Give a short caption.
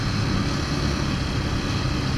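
Yamaha Raptor 350 ATV's single-cylinder four-stroke engine running steadily at an even cruise, with tyre noise from a gravel track.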